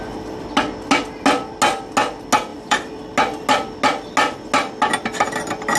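Steel pipe end striking the seam of a sheet-steel box, a steady series of sharp metal-on-metal knocks about three a second with a short pause midway, turning into quicker, lighter taps near the end.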